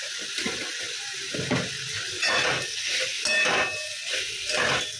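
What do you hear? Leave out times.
Broccoli frying with a steady sizzle in a steel kadai.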